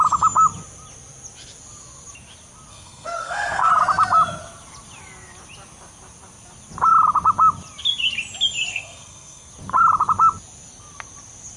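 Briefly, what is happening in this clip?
Zebra dove (perkutut) calling.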